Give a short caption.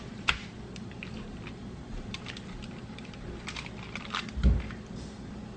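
Knife slicing a pocket into raw bone-in chicken breast on a foil-lined baking sheet.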